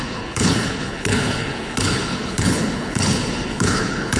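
Basketball dribbled on a hardwood gym floor in a slow between-the-legs, crossover, behind-the-back combination, about one and a half even bounces a second, each bounce echoing in the gym.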